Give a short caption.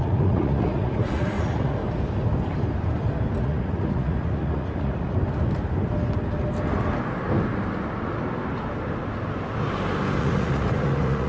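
Street traffic.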